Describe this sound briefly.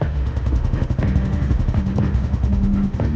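Motorcycle engine running with a low, rapid chugging as the bike pulls away and rides on.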